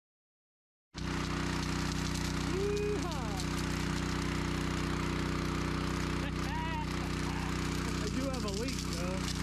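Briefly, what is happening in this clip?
Engine-driven two-inch high-pressure water pump running steadily at speed, feeding a big field sprinkler.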